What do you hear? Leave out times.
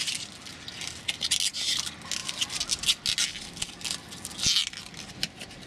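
Protective plastic film being peeled off a stainless steel sill protection plate, crackling and tearing in irregular pulls, with the crinkle of the stripped film being bunched in the hand.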